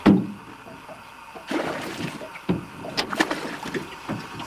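Handling noise in a small aluminium fishing boat: one sharp, loud knock about a quarter second in, then scattered lighter clicks and knocks while a fish is being played on a bent rod.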